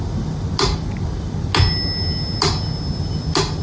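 Mechanical metronome ticking steadily, about one sharp tick a second. After one tick, a little under two seconds in, a faint high ringing tone lingers.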